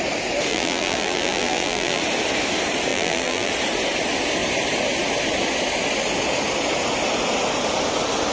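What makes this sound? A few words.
rushing water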